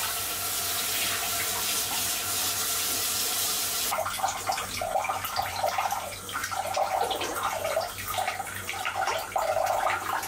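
Kitchen faucet running steadily as dishes are rinsed. About three and a half seconds in, the even hiss of the stream gives way to an uneven sloshing as the water runs into a glass bowl held under it. The plain running hiss comes back near the end.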